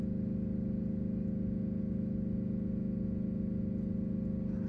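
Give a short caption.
Old bus engine idling steadily, heard from the driver's seat, a constant low hum while its engine-driven air compressor builds tank pressure.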